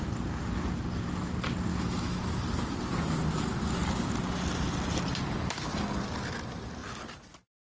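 Skateboard trucks grinding along a granite ledge: a steady rough scraping rumble with a few sharp clacks, the loudest about five seconds in. It fades and cuts to silence about seven seconds in.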